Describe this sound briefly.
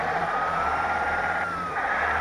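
Simulated air-cooled diesel V8 from the sound unit of an RC Tatra 130 6x6 model truck, played through the model's own speaker as it drives.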